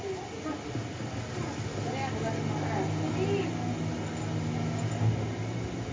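Indistinct voices over a steady low mechanical hum, which grows stronger about two and a half seconds in.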